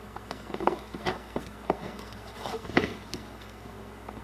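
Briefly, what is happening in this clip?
Hands stretching and pressing a thick vinyl decal onto a plastic RC truck body: faint, irregular rustles and light ticks of fingers on the vinyl and the plastic shell flexing.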